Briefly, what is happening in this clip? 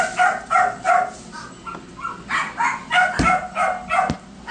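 Newborn kittens crying from inside a plastic pet carrier.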